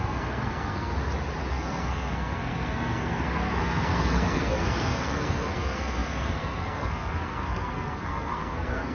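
City street traffic: cars passing on the road alongside, a steady rumble that swells a little around the middle.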